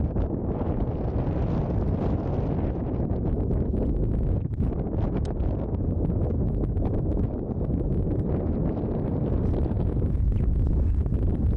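Wind buffeting the microphone: a loud, steady, gusty rumble.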